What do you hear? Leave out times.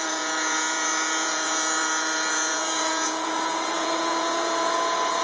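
Ridgid 13-inch benchtop thickness planer running with a steady high motor whine. A board is being cut.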